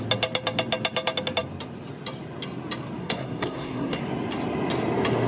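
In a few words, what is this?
griddle spatula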